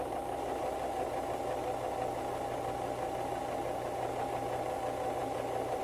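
White 1735 electric sewing machine running steadily at an even speed, its needle stitching a row of long basting stitches through cotton fabric.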